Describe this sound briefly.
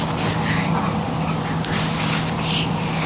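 Hands rubbing and stroking the skin of a foot in repeated short swishing strokes, over a steady low hum.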